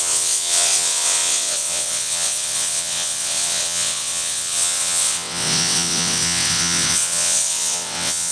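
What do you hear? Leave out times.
Power tools running during building work: a high whine that repeatedly speeds up and cuts off, over steady scraping and sawing noise.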